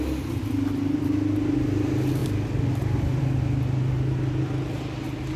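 An engine running with a steady low hum that eases off shortly before the end.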